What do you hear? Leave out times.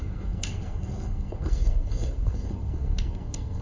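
A person chewing rice and beef curry, with frequent short sharp mouth clicks throughout.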